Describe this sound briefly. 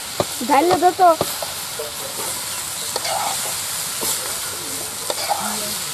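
Bele (scribbled goby) fish curry sizzling in a metal wok over a wood fire while a steel ladle stirs and scrapes it, with a few sharp clicks of metal on metal.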